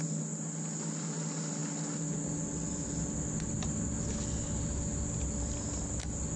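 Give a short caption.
Steady, high-pitched insect chorus shrilling without a break, over a faint low steady hum.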